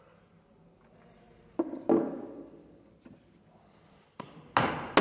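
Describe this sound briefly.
Steel claw hammer knocked and set down on a wooden workbench top.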